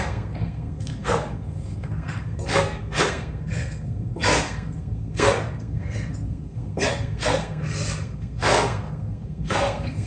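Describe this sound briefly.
A man breathing hard under exertion while pressing dumbbells overhead.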